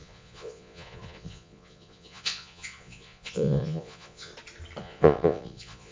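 Close-up eating and drinking sounds: gulps of water from a glass, wet mouth and finger noises on the fish, and a few sharp knocks of glass or plate. The loudest sounds come about three and a half and five seconds in.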